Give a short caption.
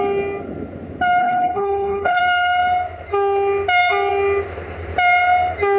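Air horn of CFR GM diesel locomotive 64-1125-5 blown as a rapid, rhythmic string of short toots, switching between a low and a high note like a played tune.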